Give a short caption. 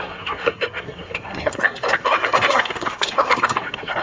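A flock of laying hens clucking around their feed, with many short calls overlapping.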